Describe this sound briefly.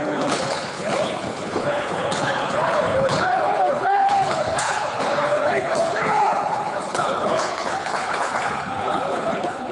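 Inline roller hockey in play: irregular sharp clacks and knocks of sticks, puck and skates on the plastic rink floor, over the continuous voices of players and onlookers.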